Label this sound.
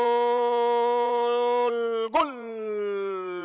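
commentator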